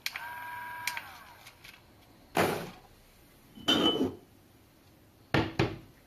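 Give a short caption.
Battery-powered handheld milk frother: a few brief whining runs of its small motor.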